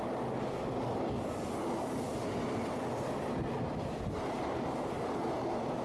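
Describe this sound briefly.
JR Freight EF66 electric locomotive hauling a container freight train through the station without stopping.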